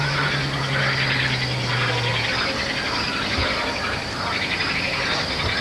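Chorus of frogs calling, a dense pulsing trill, with a low steady hum underneath that stops about two seconds in.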